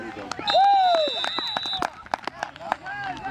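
Spectators shouting as a ball carrier is tackled. About half a second in, a referee's whistle blows one steady blast of just over a second, signalling the play dead.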